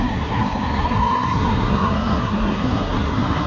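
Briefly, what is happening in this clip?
London Underground District line S7 Stock train at the platform, its traction motors whining in several tones over a steady rumble of wheels on rail.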